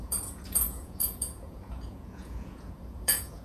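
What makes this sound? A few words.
chopsticks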